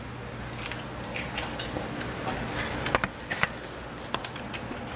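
Scattered light clicks and taps of drum-brake parts being handled as the adjuster is fitted between the brake shoes, over a steady low hum.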